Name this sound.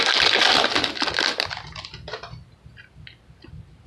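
foil wrapper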